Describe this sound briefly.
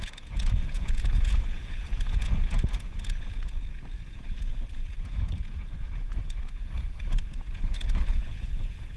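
Mountain bike descending a rocky gravel trail: wind buffeting the action camera's microphone, with tyres crunching over loose stones and frequent sharp knocks and rattles as the bike hits bumps.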